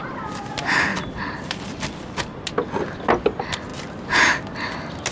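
Paper envelope being handled: soft rustles with scattered small clicks and taps, one sharper tap a little past halfway.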